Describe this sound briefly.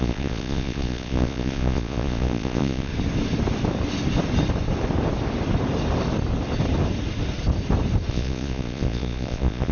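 Awam Express passenger train running, heard from on board: a steady rumble and clatter of the coaches' wheels on the track.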